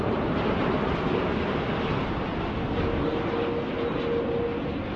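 Airbus A330-900 airliner on landing approach with gear down, its Rolls-Royce Trent 7000 turbofans giving a steady jet rush. A faint steady whine shows through the rush from about three seconds in.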